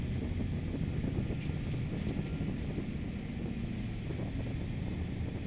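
Limited Sportsman stock car's engine running hard at racing speed through the turns, loud and steady, picked up by a camera mounted on the car's hood, with wind buffeting the microphone.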